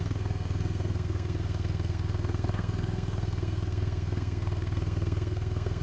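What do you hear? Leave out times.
A motor on a fishing boat running steadily: a constant low drone with no change in speed.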